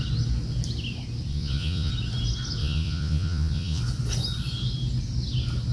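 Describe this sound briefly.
Riverside outdoor ambience.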